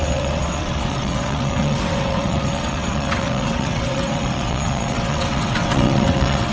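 Vertical form-fill-seal packing machinery running: a steady mechanical hum with a held tone, faint clicks and a small swell about five and a half seconds in.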